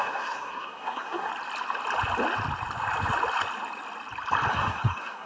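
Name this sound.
lake waves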